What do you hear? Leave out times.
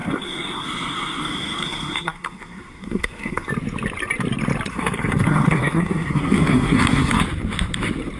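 Scuba regulator breathing underwater.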